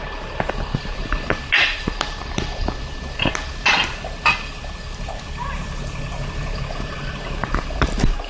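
ADL Enviro200 single-deck bus idling with a low, steady engine hum, overlaid by irregular sharp clicks and taps. The loudest of these fall about one and a half, three and a half and seven and a half seconds in.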